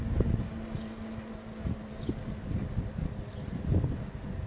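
Wind buffeting the microphone of a camera moving along on a bicycle, in uneven low gusts, with a faint steady hum underneath.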